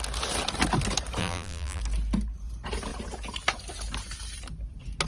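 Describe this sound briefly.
Rustling and crinkling of bags and loose items being rummaged through.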